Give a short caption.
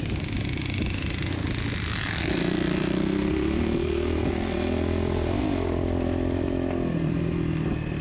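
Enduro motorcycle engine running while riding a dirt forest trail. The note rises and falls with the throttle.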